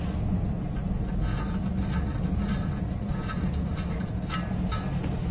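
Pencil scratching against steel as hole positions are traced through a steel angle bracket onto a hollow steel tube: faint short strokes, about one or two a second, over a steady low hum.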